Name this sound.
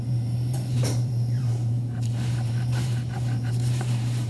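knife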